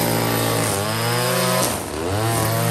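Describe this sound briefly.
Gas-powered string trimmer running at high revs, its engine pitch dropping back and rising again several times as the throttle is eased and opened while cutting grass.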